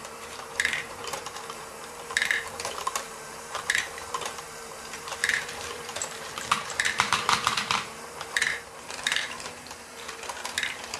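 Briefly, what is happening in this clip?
Lego plastic mechanism running: a small electric motor and its gear train turning steadily.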